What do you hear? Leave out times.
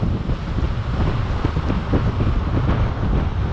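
Wind rushing over the camera microphone at speed, with a steady low rumble of longboard wheels rolling on asphalt.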